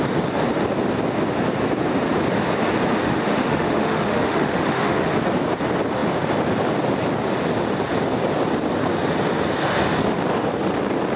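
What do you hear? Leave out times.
Ocean surf washing up a sandy beach: a steady rushing wash of waves.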